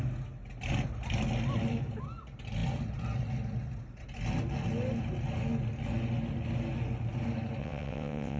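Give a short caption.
1966 Ford Mustang Fastback's engine running steadily.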